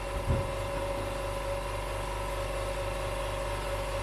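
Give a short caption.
ProBalance BL502-100 tire changer's 100 V electric motor running with a steady hum while a tire is being taken off its wheel, with a few knocks from the tire and rim.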